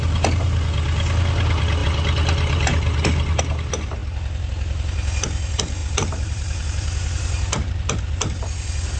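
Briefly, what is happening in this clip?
Hammer striking a wood chisel again and again, cutting a notch into a hardwood boat timber.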